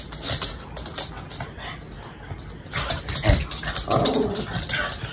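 Two small dogs play-fighting, with a few short vocal sounds from the dogs about two and a half to four and a half seconds in, over quick clicks and scuffles of claws and paws on a laminate floor.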